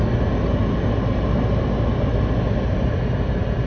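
Steady vehicle noise: an even low rumble with a hiss over it.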